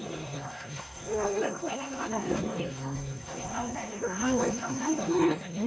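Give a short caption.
Several people's voices talking at once, indistinct.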